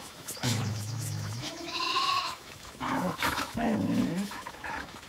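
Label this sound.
lamb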